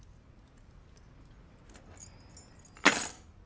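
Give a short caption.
A bunch of keys jingling faintly.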